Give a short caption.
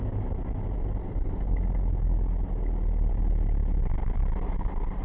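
Steady engine and road rumble from inside a car in traffic.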